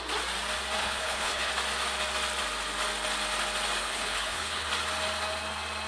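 Cordless drill running steadily with a sandpaper sleeve spinning on its chuck, a steel knife blade pressed against the abrasive to sharpen it: a steady motor whine under a hissing grind.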